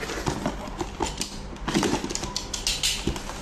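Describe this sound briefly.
Cardboard shipping box being opened by hand: a utility knife slicing through packing tape and cardboard, clear tape crinkling, and cardboard flaps being pulled back. It comes as irregular scrapes, clicks and rustles.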